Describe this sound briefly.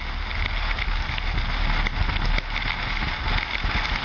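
Jeep Wrangler driving through snow: the engine runs low and steady beneath a loud rushing hiss of wind and snow spray.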